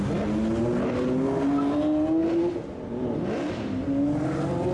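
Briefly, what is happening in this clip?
Twin-turbocharged Lamborghini Aventador LP700-4's V12 accelerating hard away, its engine pitch climbing steadily.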